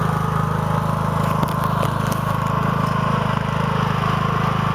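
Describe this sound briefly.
Lawn tractor's engine running steadily at an even speed.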